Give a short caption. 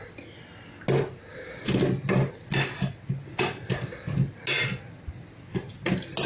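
A metal spoon clinking and scraping against a china plate and a plastic blender jug as chopped fruit and strawberries are spooned in, in irregular knocks and clatters.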